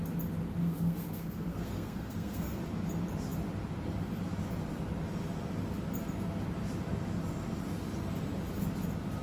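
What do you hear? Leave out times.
Steady rumble and hum inside a Z 50000 electric multiple unit as it runs.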